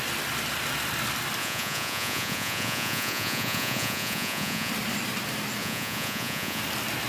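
HO-scale model passenger trains running past: a steady rumble of wheels on the track with the low hum of the locomotive motors, a little louder around the middle as the cars go by close.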